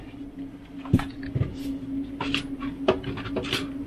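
Handling noises from fitting a tension rod across a refrigerator shelf: several short knocks and rubs of the rod and cans against the shelf, over a steady low hum.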